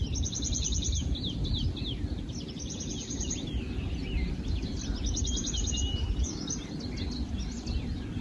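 Wild birds singing: a high, rapid trill comes four times, every two to three seconds, among scattered chirps and whistles, over a low, uneven rumble.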